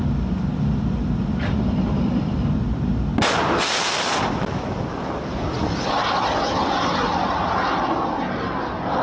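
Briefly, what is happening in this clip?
Ship-launched missile firing: a low rumble.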